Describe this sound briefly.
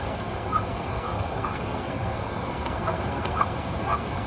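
450-size RC helicopter in an unpowered autorotation descent.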